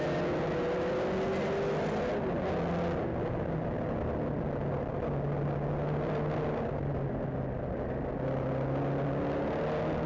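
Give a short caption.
Onboard sound of a Thunder Saloons racing car's engine at high revs, under race load. Its pitch climbs and drops repeatedly with throttle and gear changes.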